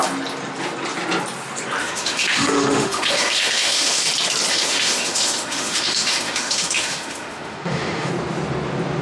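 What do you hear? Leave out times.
Handheld shower head spraying water onto a rack of metal rods, rinsing it down.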